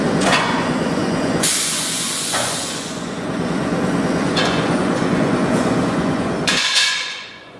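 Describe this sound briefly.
Electric butt-welding machine joining the ends of a steel motorcycle wheel rim: several bursts of hissing, crackling sparks over a low electrical hum, with metallic knocks from the machine.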